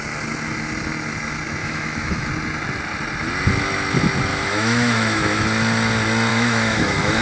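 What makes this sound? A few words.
model airplane engine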